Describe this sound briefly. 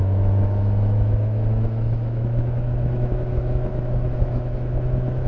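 Motorcycle engine running under way, heard from the rider's seat.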